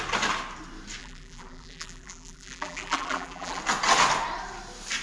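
Plastering trowel scraping wet plaster across a concrete-block wall in a few long strokes, the loudest about three to four seconds in.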